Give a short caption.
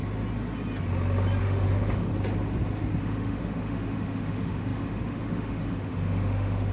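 JCB 3DX backhoe loader's diesel engine running steadily while its backhoe bucket digs soil, with scattered clicks and knocks.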